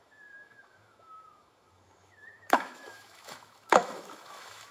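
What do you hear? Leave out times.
Stones thrown into a creek, plunking into the water with sharp splashes.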